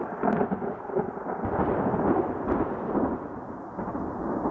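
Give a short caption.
Hail and rain coming down hard, starting suddenly.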